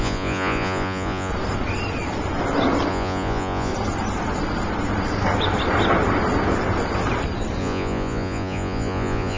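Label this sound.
woodland ambience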